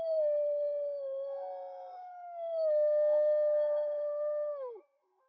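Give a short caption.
Wolves howling together.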